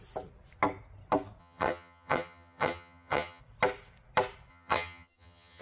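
Machete chopping bamboo poles: about nine sharp, evenly paced strikes, roughly two a second, each with a short hollow ring, stopping a little after four and a half seconds in.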